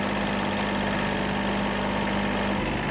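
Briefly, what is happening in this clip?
Kubota compact tractor's diesel engine running steadily at a low, even speed, with a few sudden shifts in tone.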